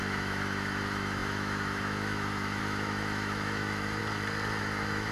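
Motorcycle engine running steadily while riding along, its note holding even with no change in revs.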